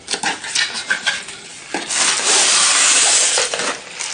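A cardboard box being handled and opened: a few light taps and knocks, then a long scraping rub of cardboard and packing that lasts about a second and a half.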